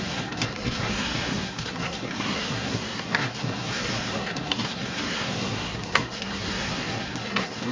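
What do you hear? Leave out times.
Concrete mixer running with wet concrete churning in the drum: a steady gritty rushing with frequent sharp clicks of stone, over a faint steady low motor hum.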